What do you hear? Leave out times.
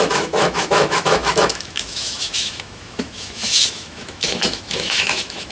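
Felt-tip marker scratching across kraft pattern paper in quick back-and-forth strokes, coming in several bursts with short pauses between.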